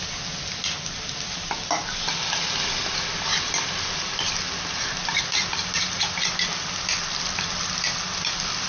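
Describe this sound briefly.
Chopped onion sizzling in oil in a nonstick wok, stirred with a wooden spatula that clicks and scrapes against the pan.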